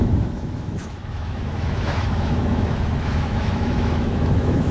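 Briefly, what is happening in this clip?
Wind buffeting the microphone over the rush and splash of water along a small sailboat's hull, with the low steady drone of its diesel engine underneath while motor sailing.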